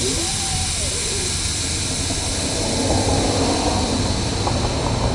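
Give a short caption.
Air suspension on a Mk4 Volkswagen Jetta's rear axle hissing loudly as air rushes through the air-ride valves to move the rear ride height.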